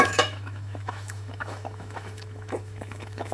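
A brief clatter of cutlery against the plate near the start, then a person chewing a mouthful of tender stuffed squid, with small soft mouth clicks over a faint steady kitchen hum.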